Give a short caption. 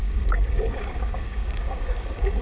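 Muffled underwater sound picked up by a GoPro in its waterproof housing: a steady low rumble of water moving around the camera.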